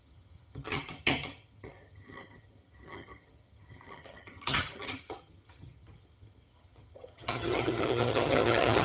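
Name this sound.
sewing machine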